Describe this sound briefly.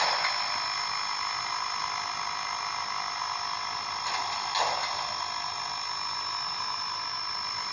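H0n3 model train running slowly, a Colorado & Southern Mogul steam locomotive hauling stock cars: a steady thin whine and hiss.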